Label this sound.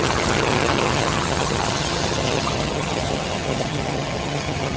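stream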